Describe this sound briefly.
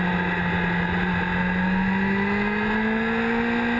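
Motorcycle engine under way, heard from on the bike, its pitch rising and falling smoothly as the rider rolls on and off the throttle through the bends.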